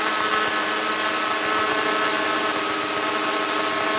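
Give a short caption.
Piper Cherokee's piston engine and propeller running steadily at taxi power, heard from inside the cockpit as an even drone with a constant pitch.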